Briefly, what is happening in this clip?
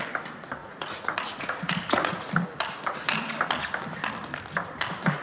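Table tennis rally.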